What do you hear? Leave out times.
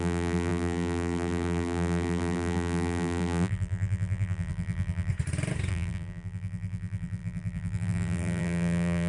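Three 125cc single-cylinder motorcycle exhausts in turn. First a Honda Grom runs steadily through a Yoshimura R-77S muffler.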